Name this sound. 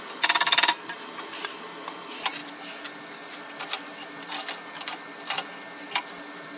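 angle grinder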